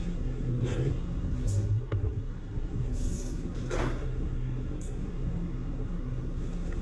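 Steady low machine hum, with a few light clicks and brief rustles as a hand handles the plastic ink tubes and fittings around the printhead's ink damper; the sharpest click comes about four seconds in.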